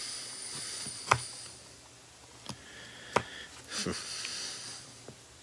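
Utility knife carving into a plastic skull: four sharp clicks as the blade cuts through, over light scraping and nose breathing.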